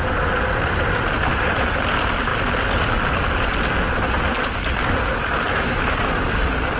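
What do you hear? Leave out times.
Wind rushing over a helmet-mounted camera's microphone with a deep, steady buffeting, mixed with mountain bike tyres rumbling over dirt singletrack on a fast descent.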